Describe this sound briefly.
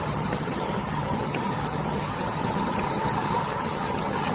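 Steady high-pitched chirring of insects.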